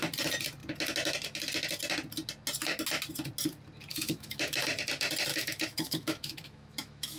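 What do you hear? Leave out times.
Two metal spatulas rapidly chopping and clacking against a steel cold plate, with scraping strokes in between, as crushed Cheetos are chopped into rolled ice cream base while it freezes.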